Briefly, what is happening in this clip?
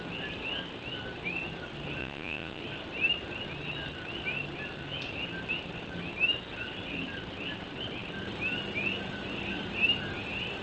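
Chorus of common coquí frogs calling at night: many overlapping two-note 'co-qui' calls, each ending in a short rising whistle, repeating without pause over a steady hiss of rain.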